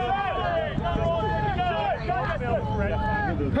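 Several men's voices shouting and calling over one another around a rugby ruck.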